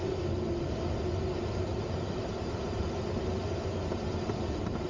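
Steady rush of airflow around a Duo Discus glider's cockpit in flight, with a low rumbling buffet.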